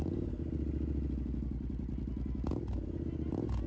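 Triumph Scrambler 1200 XC's parallel-twin engine idling steadily through a TEC exhaust with the baffle taken out, just after starting. Two short sharp sounds come about two-thirds of the way through and near the end.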